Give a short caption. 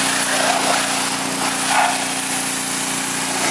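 A 3,100 PSI pressure washer running steadily: the constant hum of its motor and pump under the hiss of the high-pressure jet spraying the car's paint, windows and rocker panel. The spray hiss rises and falls a little as the wand is swept along the body.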